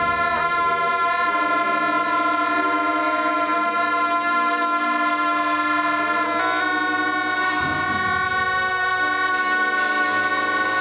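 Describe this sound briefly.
Tibetan Buddhist ritual horns playing long, steady held notes.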